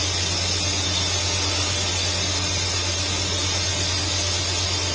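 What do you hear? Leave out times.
Steady outdoor night ambience: a constant low hum under a high hiss.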